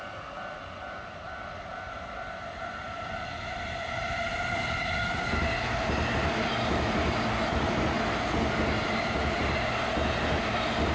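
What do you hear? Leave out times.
Japanese level-crossing warning bell ringing its repeated "kan kan" throughout.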